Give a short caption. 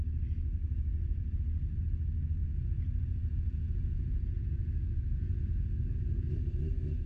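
Motorcycle engine running at low speed among other motorcycles, its note shifting a little as the throttle changes, over a loud steady low rumble.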